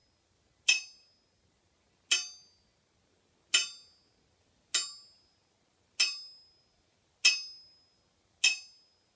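Rebound test on an anvil: a small steel ball dropped onto the anvil's face nine times, a little over a second apart, each strike a sharp, bright ping with a short ring. The clear ring, not a dull thunk, is the sign of a hard steel face rather than cast iron.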